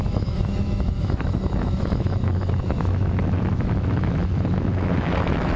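DJI Phantom quadcopter's motors and propellers running steadily in flight, heard from the GoPro on the drone itself: a loud, even drone with wind buffeting the microphone and a faint high motor whine above it.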